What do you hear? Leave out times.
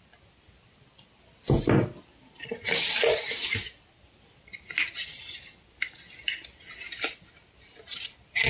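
Hands handling an iPhone 11 box's paper document sleeve and cardboard inserts: paper and cardboard rustling and sliding in short, irregular bursts, with a few soft knocks as pieces are picked up and set down.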